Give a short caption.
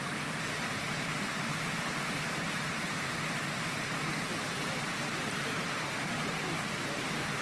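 Steady, even outdoor background hiss with no distinct event in it.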